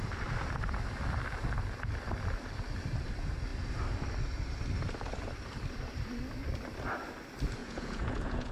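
Mountain bike descending a dirt singletrack at speed: wind buffeting the microphone over the rumble and rattle of the tyres and bike on the trail.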